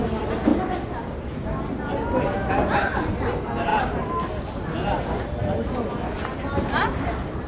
Dubai International Airport (DXB) - Avari Dubai Hotel - Al Rigga Rd - Dubai - United Arab Emirates - DXB Outside Duty Free
I thought I'd capture the the ambience as I won't be hearing this place for a year.
D 64 - Dubai - United Arab Emirates, 30 December 2011